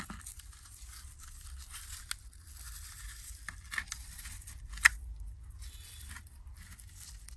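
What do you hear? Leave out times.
Rubber-gloved hands handling a rusty diecast model car on a wooden table: the gloves rustle and scrape against the car's metal body in irregular bursts.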